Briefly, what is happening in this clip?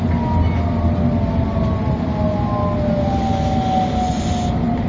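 Passenger train running on the rails, heard from inside the carriage: a steady low rumble.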